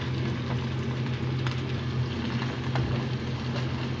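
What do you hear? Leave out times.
Tuna with onion and garlic sizzling in a frying pan over a gas flame as it is stirred with a wooden spatula, with scattered light knocks of the spatula on the pan. A steady low hum runs underneath.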